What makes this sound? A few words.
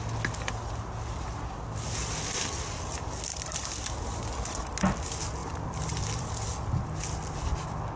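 plant rustling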